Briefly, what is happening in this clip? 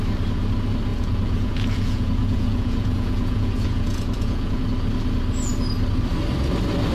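Mercedes-Benz O405 city bus's OM447h horizontal six-cylinder diesel idling steadily while the bus stands still, heard from inside the passenger cabin.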